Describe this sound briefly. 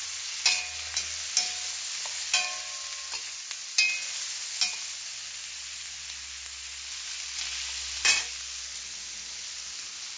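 Sliced onions sizzling in a stainless steel pan, close to browning, with metal tongs clicking against the pan at irregular intervals as they are tossed.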